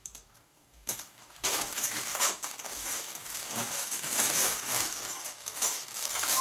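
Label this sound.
plastic bag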